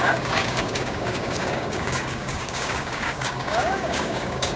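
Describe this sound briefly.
Hooves of a Lusitano mare stepping and shuffling on gravel, a string of irregular knocks and crunches.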